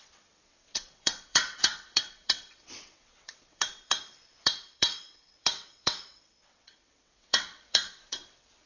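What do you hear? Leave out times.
Hand hammer striking a red-hot steel bar over the anvil horn, bending it into a hook.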